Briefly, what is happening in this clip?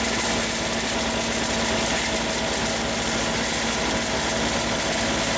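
Tractor engine running steadily while driving a Clemens EL 50 leaf remover through a vine canopy: a constant machine hum with several held tones.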